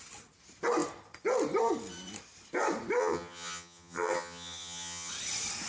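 A husky barking, about six short barks in quick groups of one or two, each falling slightly in pitch.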